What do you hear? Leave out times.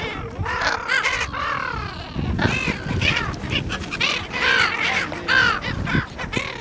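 A flock of brown-headed gulls calling: many harsh, arching squawks overlapping without a break.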